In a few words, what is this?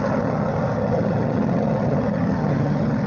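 race car engine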